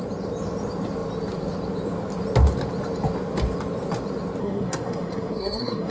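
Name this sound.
background ambience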